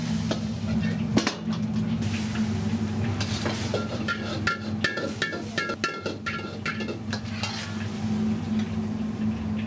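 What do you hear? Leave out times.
Beaten egg sizzling in a hot carbon-steel wok as a metal ladle stirs and scrapes it, with frequent clicks and clanks of the ladle against the wok, over a steady low kitchen hum.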